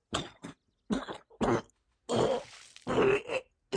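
A man's voice acting out a wounded character coughing and choking, in a string of about six short, rough bursts.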